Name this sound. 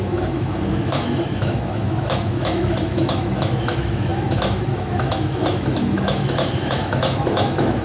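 computer clicks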